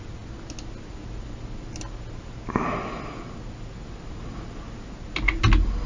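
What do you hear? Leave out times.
Sparse single computer mouse clicks.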